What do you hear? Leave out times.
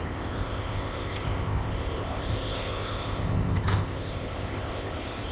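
A Double E 561 remote-control toy excavator working, its small motors and gears moving the boom and bucket over a steady low drone.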